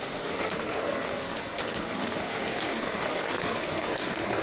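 Large-scale model steam locomotive running along its track: a steady whirring rumble from its motor and wheels, with scattered sharp clicks.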